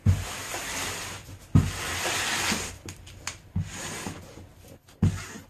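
Cardboard shipping box being handled and moved about: four dull thumps, with cardboard scraping and rubbing after each, the longest stretch of scraping about one and a half seconds in.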